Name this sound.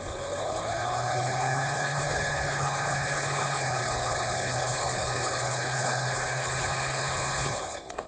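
chainsaw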